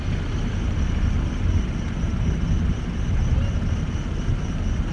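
Wind buffeting the camera microphone: a loud, fluttering low rumble that rises and falls without a break.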